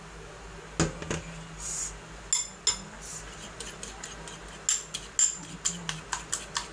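Metal spoon and fork clinking against ceramic bowls: a dull knock about half a second in, a couple of sharp clinks, then a quick run of clinks in the last couple of seconds as the bowl of beaten egg is handled with a fork in it.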